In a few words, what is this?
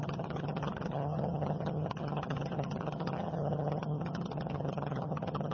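motorcycle exhaust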